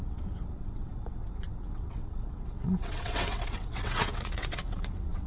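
Paper fast-food bag rustling and crinkling as it is picked up and handled, starting about three seconds in and lasting about a second and a half, over a steady low hum.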